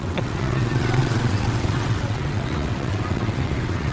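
Motorbike traffic running steadily on the street, with a couple of light clicks just after the start.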